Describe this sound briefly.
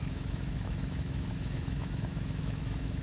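A steady low rumble with a faint steady hum.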